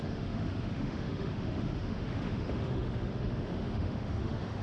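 Whitewater rushing steadily down a steep creek falls, heard close, with low wind rumble on the microphone.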